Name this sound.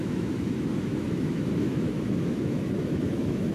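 wind and surf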